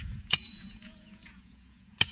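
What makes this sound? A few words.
hoe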